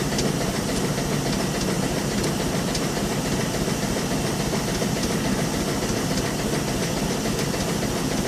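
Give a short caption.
Steam engine of the steam launch Consuta running steadily while the boat is under way.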